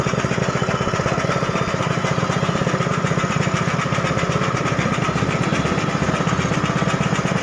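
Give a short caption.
A motor-driven meat grinder, converted from hand cranking, running steadily with a fast, even rattle.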